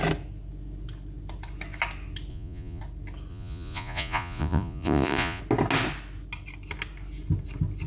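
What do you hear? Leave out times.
Small clicks and knocks from handling a Garmin GPSMAP 76CSx handheld GPS on a rubber work mat: its AA batteries are taken out and the plastic unit is turned over and set down.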